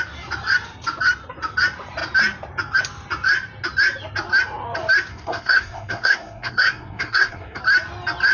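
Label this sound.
guinea fowl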